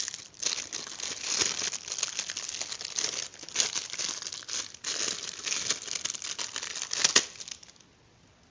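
Clear plastic bag holding a multimeter's temperature probe crinkling and rustling as it is handled, in irregular crackles that stop abruptly near the end.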